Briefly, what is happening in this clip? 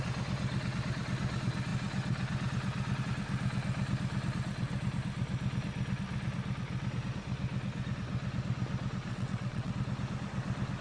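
Triumph Street Twin's 900 cc parallel-twin engine idling steadily.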